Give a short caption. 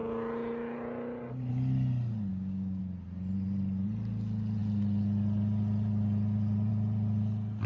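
Small RC off-road truck's electric motor and gears whining.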